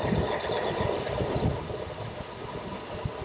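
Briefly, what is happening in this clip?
Wind rushing over the microphone, with tyre rumble from a road bike rolling along tarmac.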